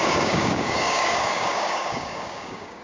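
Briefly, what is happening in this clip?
Freightliner Class 66 diesel locomotive passing at speed with a long train of coal hopper wagons: a loud steady rush of wheels on rail, with occasional knocks over rail joints and a thin wheel squeal.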